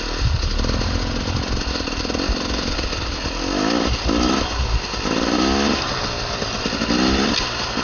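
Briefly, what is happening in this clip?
2014 KTM XC-W 250 two-stroke dirt bike engine, heard from on the bike, revving up and easing off in repeated bursts as it is ridden.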